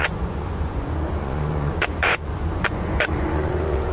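Diesel freight locomotive running under load as it pulls its train out, a steady low engine rumble with a faint rising whine near the end. A short hiss of radio static comes right at the start, and a few sharp clicks fall about two to three seconds in.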